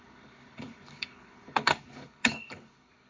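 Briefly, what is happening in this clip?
Irregular plastic clicks and knocks as the push-pin fasteners of an Intel stock CPU cooler are twisted and pulled free and the cooler is lifted off the motherboard.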